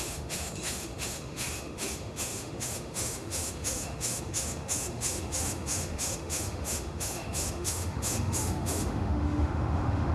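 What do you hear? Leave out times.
Aerosol can of primer in use on a grinder's motor housing.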